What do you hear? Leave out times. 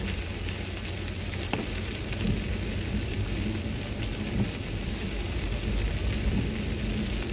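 In-cabin road noise of a Toyota Celsior driving in the rain: a steady low rumble and hiss of tyres on wet pavement.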